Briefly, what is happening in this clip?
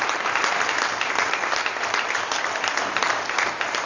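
Audience applauding: a dense, steady patter of many hands clapping in a large hall.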